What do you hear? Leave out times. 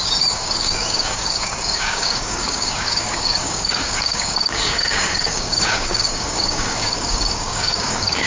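Late-summer chorus of crickets: a steady, high-pitched trill.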